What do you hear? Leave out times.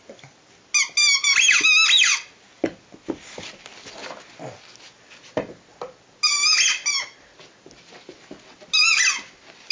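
A Boston Terrier puppy chewing a squeaky dog toy, setting off short wavering squeaks in clusters.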